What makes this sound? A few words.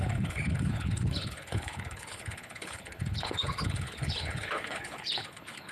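bird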